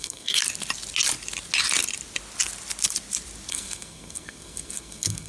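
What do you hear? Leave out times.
Plastic crinkling and crackling, with scattered sticky clicks, as a slime squeeze container and a plastic piping bag of clay are handled and squeezed.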